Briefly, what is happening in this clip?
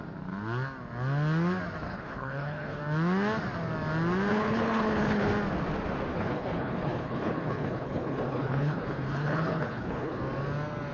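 Two-stroke Rotax 503 engine of an Indy Trail snowmobile under way, its pitch rising and falling over and over as the throttle is opened and eased.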